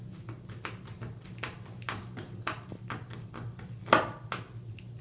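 Light metallic clicks and taps of a metal towel bar end and its wall bracket being handled, with one sharper knock about four seconds in.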